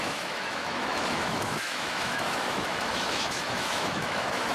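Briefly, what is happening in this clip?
Wind buffeting the microphone in irregular gusts over the steady noise of street traffic.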